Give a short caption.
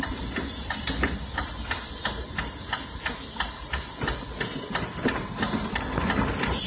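Car driving on a wet road, heard from inside the cabin.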